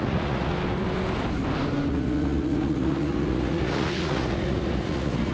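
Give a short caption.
Sport motorcycle engine heard from the rider's seat over steady wind noise while riding.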